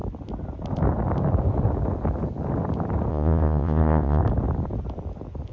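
Wind buffeting a microphone carried on a moving vehicle, a dense rumbling rush that grows loud about half a second in and eases off near the end.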